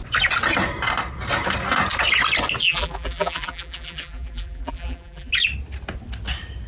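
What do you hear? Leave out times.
Green-cheeked conure moving about, its claws making light taps on a tatami mat, with a couple of short chirps.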